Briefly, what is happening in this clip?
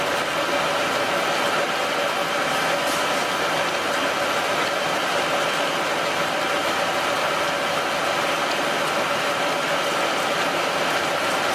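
Water boiling hard in a steel tank heated by a SunCell molten-gallium reactor and giving off steam: a loud, steady churning noise, with a steady machine hum running through it.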